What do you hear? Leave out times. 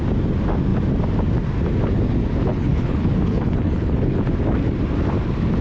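Steady low rumble of a car driving on wet roads in rain.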